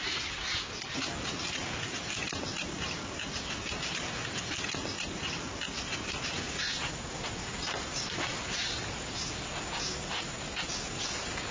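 Irregular sharp clicks and knocks, a few to several a second, over a steady high-pitched insect-like drone that grows a little louder about halfway through.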